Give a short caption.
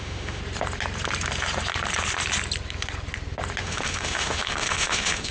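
A car tyre slowly crushing objects on a hard floor: a run of crackling and snapping as it rolls over plastic bags of water beads.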